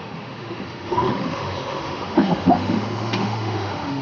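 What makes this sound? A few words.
backhoe loader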